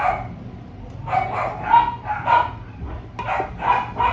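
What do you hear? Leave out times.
Dogs barking repeatedly in quick runs of short barks.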